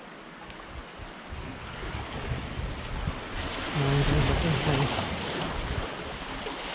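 Seawater washing and splashing among shoreline rocks, with wind on the microphone, growing louder about halfway through; a man's voice briefly in the middle.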